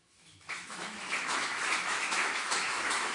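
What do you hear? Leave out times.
Small audience applauding.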